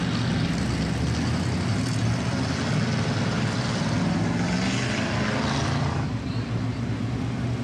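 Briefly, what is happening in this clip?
A field of stock V8 dirt-track race cars circling together at pace speed under caution, a steady, loud engine drone.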